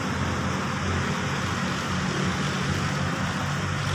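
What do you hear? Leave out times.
Heavy diesel machinery running steadily under an even wash of outdoor noise.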